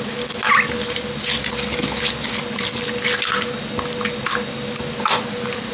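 Homemade slime of toothpaste and petroleum jelly being stretched, then pressed and kneaded flat by hand, giving scattered wet squelches and pops, the loudest about three and five seconds in, over a faint steady hum.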